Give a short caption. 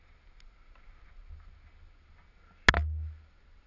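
A climber's body and helmet-mounted GoPro knock against the climbing wall.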